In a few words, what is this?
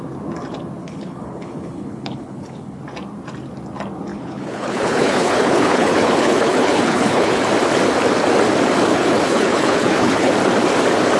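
bow wave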